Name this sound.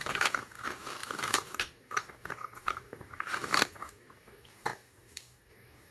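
plastic bag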